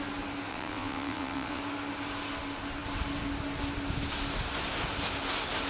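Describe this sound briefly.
Boeing 747-400's four jet engines running at low taxi thrust as the airliner lines up on the runway: a steady engine hum with a constant droning tone.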